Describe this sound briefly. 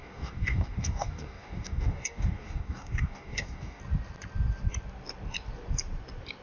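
Close-miked biting and chewing of crunchy food (flour-coated fried pork and raw vegetables), with irregular crisp crackles over low chewing thuds.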